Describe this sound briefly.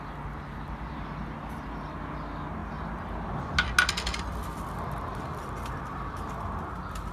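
A glass spice jar being handled and opened.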